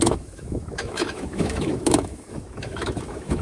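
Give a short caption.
Choppy water slapping and knocking against an aluminium boat hull: irregular splashy knocks over a low rumble.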